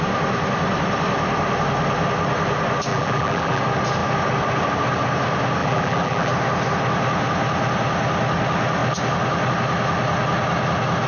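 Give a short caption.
Norfolk Southern EMD end-cab switcher's diesel engine idling with a steady low rumble and an even hum, while the locomotive rides the turning turntable. A few short, sharp clicks and hisses sound over it now and then.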